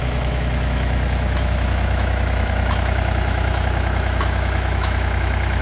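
Komatsu PC30UU-5 mini excavator's diesel engine idling steadily, with a few faint clicks.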